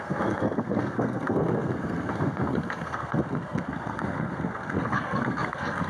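Corvettes rolling slowly past in line at low speed, their engines running, with wind on the microphone and voices in the background.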